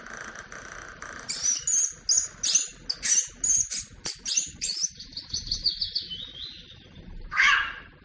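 Recorded bird chirps played through a laptop speaker. A steady high chirring gives way about one and a half seconds in to a run of loud, sharp chirps, then quicker twittering, then one short call near the end before it goes quiet.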